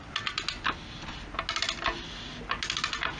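Socket ratchet loosening the connecting-rod cap nuts: bursts of five or six quick pawl clicks, about one burst a second, as the handle is swung back and forth.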